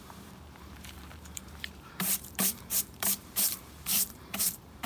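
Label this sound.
scrub brush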